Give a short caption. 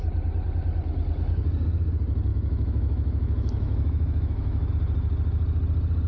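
Honda NC750X's parallel-twin engine running steadily at low revs with an even, low pulsing note.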